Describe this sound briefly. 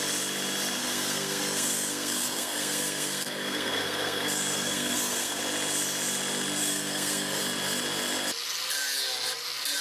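Angle grinder grinding a steel block clamped in a vise.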